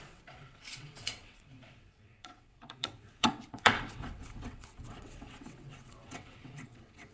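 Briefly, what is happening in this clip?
Tool handling at the underside of a washing machine: a long screwdriver clicks and scrapes against the metal base plate and pump housing.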